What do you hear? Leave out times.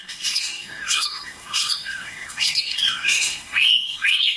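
White-rumped shama calling and singing: a fast, varied run of clear whistles, chirps and harsh chattering notes.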